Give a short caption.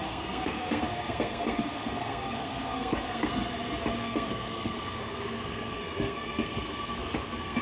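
Electric train pulling into a station platform: the wheels click over rail joints as it comes in, and its motor whine falls in pitch as it brakes.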